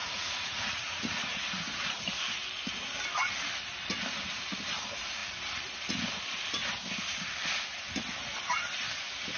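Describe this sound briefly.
Chicken and potato curry sizzling in a kadai as it is fried down in its masala, stirred and scraped with a metal spatula. There are a few sharp clinks of the spatula against the pan.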